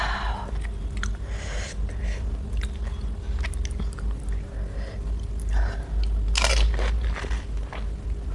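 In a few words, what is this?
eating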